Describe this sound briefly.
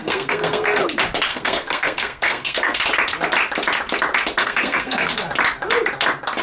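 A small audience clapping.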